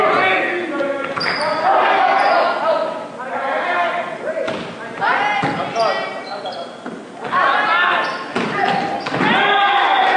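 Volleyball rally in a gymnasium: players calling out, sneakers squeaking on the hardwood floor and the ball being struck, all echoing in the hall. Voices swell loudly near the end.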